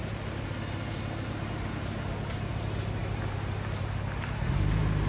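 Vehicle engine idling with a steady low hum; it rises in level and pitch near the end.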